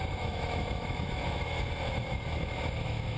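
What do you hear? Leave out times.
Suzuki SV650's 645 cc V-twin engine running under way, heard from a camera mounted low by the rear wheel, with a steady rush of wind and road noise.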